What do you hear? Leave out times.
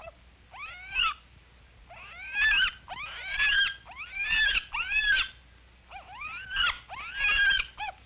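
A baby monkey crying in a series of short, high-pitched calls.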